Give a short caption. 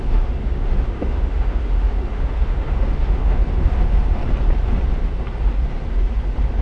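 Jeep driving on a dirt and gravel trail, picked up by a camera on the hood: a steady low rumble of engine, tyres and wind buffeting the microphone, with a few faint ticks.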